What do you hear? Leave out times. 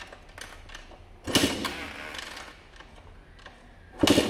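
Two-stroke dirt bike being kick-started.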